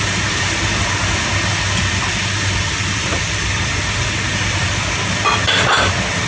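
Steady hiss of a gas stove burner under a pan of water heating up, not yet at the boil. Three quick knocks come close together about five and a half seconds in.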